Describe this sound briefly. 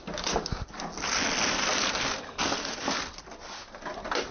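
Plastic bag crinkling and foam packing creaking in irregular rustling bursts as a heavy network switch chassis is lifted out of its packaging.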